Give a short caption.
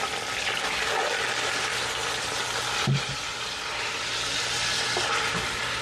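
Garlic and blended sofrito sizzling in olive oil in a pan.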